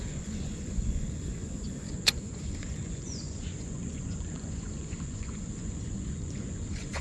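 Baitcasting reel spool spinning out as a lure is cast, a whir falling in pitch over about a second, then a single sharp click about two seconds in, over steady outdoor background noise.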